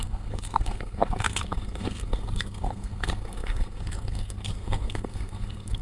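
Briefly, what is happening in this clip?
Close-up chewing and biting of chicken satay: irregular wet mouth clicks and smacks, with a steady low hum underneath.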